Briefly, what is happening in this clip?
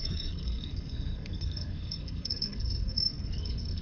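Insects droning steadily at a high pitch.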